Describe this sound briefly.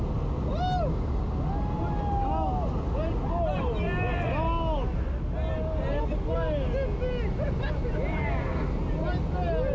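Steady, loud drone of a light aircraft's engine and propeller heard from inside the cabin, with indistinct voices over it at times.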